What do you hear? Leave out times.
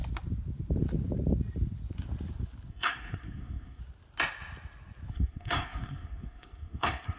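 Hatchet chopping into a tree trunk.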